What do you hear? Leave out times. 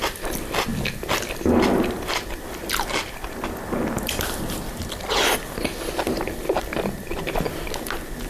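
A person eating puri soaked in mutton curry: chewing and biting, with many short, irregular wet smacks and crunches.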